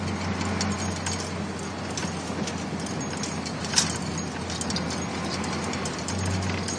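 Car interior while driving on a snow-covered road: a steady low engine and road drone, with irregular light clicks and knocks throughout.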